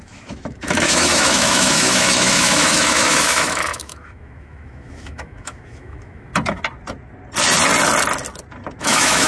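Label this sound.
electric ratchet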